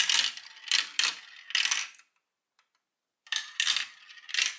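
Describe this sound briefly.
Glass marbles rolling and clicking down the plastic tubes and curved chutes of a Galt Marble Run, a rapid rattling clatter. Three runs.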